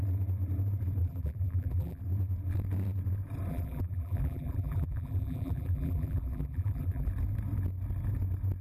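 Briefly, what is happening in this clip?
Steady low rumble of road vibration and wind picked up by a GoPro Hero 2 mounted on a bicycle seat post as the bike rolls over city pavement, with street traffic of taxis and buses underneath.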